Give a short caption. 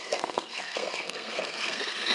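Arrma Voltage RC dune buggy's 3900 KV brushless electric motor whining, rising and falling in pitch as it speeds up and slows down through powdery snow, with scattered crunching clicks.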